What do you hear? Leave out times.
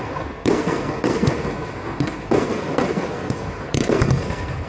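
Fireworks display.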